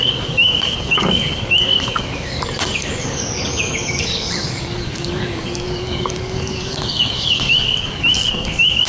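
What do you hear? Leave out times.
Songbirds singing outdoors in repeated chirping, trilled phrases, with scattered sharp clicks and taps from hands handling a raw duck on a wooden cutting board.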